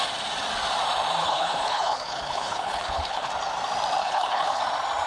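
Radio-controlled scale Mercedes-Benz Arocs tipper truck driving loaded over sand, a steady motor sound that swells and eases a little.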